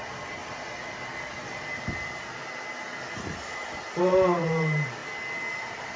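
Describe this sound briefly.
Handheld hair dryer blowing steadily.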